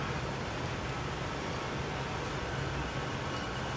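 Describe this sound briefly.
Steady running noise of a glassblowing studio's gas burners and ventilation fans: an even rushing sound with a constant low hum beneath it, unchanging throughout.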